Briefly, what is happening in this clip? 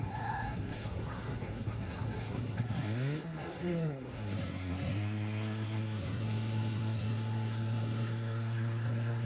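Portable motor fire pump engine running.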